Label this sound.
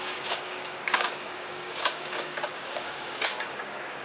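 spoon on pan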